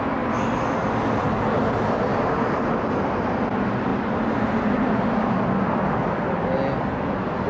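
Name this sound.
traffic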